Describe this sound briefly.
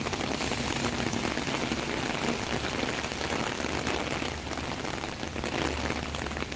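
Heavy rain pouring onto a flooded road, a dense, steady hiss of drops on water and pavement.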